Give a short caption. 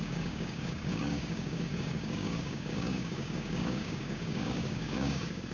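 1997 Yamaha FZ400's inline four-cylinder engine idling steadily through an Asahina Racing Exhaust-Tech Wangan Special aftermarket muffler.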